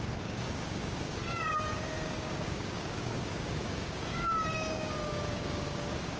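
Calico cat meowing twice: drawn-out calls that dip slightly in pitch and then hold steady, the second, about four and a half seconds in, the longer.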